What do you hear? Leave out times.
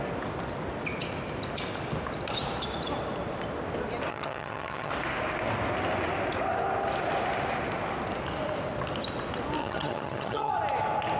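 Table tennis rallies.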